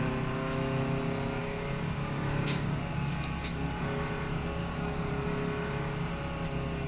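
Touring race car's engine heard from inside the cockpit, running steadily in third gear at a fairly even pitch. A few short, sharp clicks sound about halfway through.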